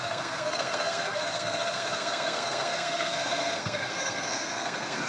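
Electric drive motor and gearbox of a 1/8-scale Absima CR1.8 RC crawler whining steadily as it drives slowly, the pitch dipping a little about three and a half seconds in.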